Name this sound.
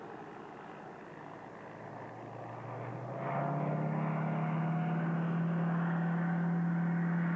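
explosion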